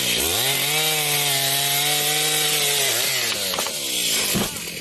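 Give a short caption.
Two-stroke Stihl chainsaw at full throttle cutting through a thick trembesi trunk, its engine pitch dipping and recovering as the chain bogs in the wood.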